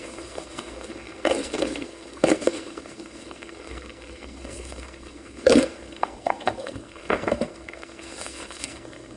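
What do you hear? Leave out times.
Dried shrimp simmering in a thin sauce in a nonstick pan, bubbling faintly and steadily. Scattered clicks and knocks of a utensil and containers against the pan break in now and then.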